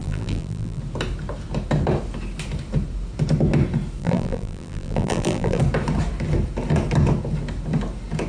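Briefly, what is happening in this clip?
Scattered clicks, taps and knocks of a dimmer switch being worked into its wall box and its mounting screws fitted by hand and screwdriver, a few knocks louder than the rest.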